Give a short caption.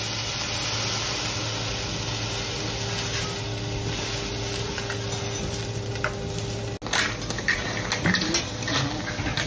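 Food sizzling on a hot teppanyaki griddle.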